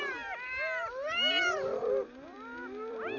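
Several spotted hyenas calling at once, many overlapping rising-and-falling wails and squeals, loudest about one and a half seconds in. These are the excited calls of a hyena clan contesting a kill with lions.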